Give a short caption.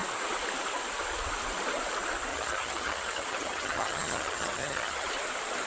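Shallow stream running over a gravel and rock bed: a steady rush of rippling water.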